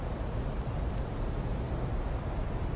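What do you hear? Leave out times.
Blizzard ambience: a steady rush of wind-driven noise, strongest in the low rumble and unchanging in level.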